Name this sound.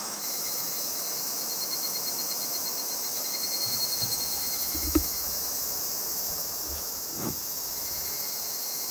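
crickets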